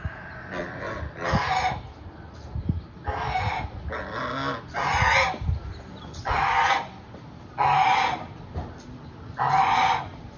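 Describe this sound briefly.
Chickens calling.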